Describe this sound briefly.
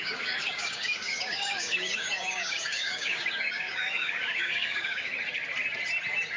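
Caged white-rumped shamas (murai batu) singing against one another in a songbird contest: a dense, continuous tangle of overlapping whistles, trills and chattering phrases from many birds at once.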